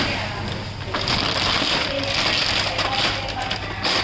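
Thin clear plastic bag crinkling and rustling as hands pull it off a printer, in uneven bouts that are loudest near the start and again about two seconds in.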